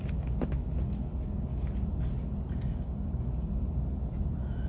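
Steady low rumble of an idling vehicle engine, heard from inside the cab.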